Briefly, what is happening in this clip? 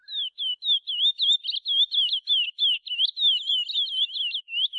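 Chestnut-bellied seed finch (curió) singing: three long, fast, warbling phrases with pauses between them.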